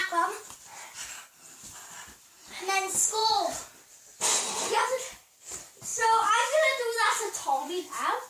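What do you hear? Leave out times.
Young children talking.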